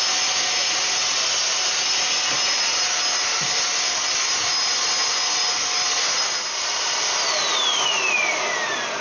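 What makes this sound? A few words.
vacuum cleaner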